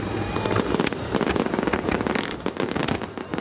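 Fireworks display: a rapid, unbroken run of bangs and crackling as many shells burst in quick succession.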